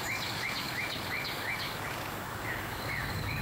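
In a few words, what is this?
animal chirps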